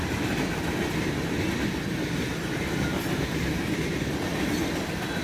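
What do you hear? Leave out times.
Freight cars of a mixed freight train rolling steadily past close by, the wheels running over the rails in a continuous loud noise.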